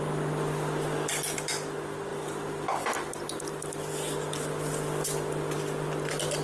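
Steel jar and glass clinking as a thick jamun drink is poured over ice cubes: a few scattered sharp clinks and knocks, the loudest about three seconds in, over a steady low hum.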